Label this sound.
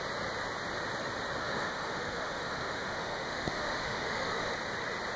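waterfall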